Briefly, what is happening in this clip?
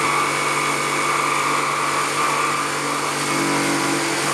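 Corded electric jigsaw running steadily as it cuts a handle opening into the top panel of a speaker cabinet, its pitch shifting slightly a few times as the blade meets more or less resistance.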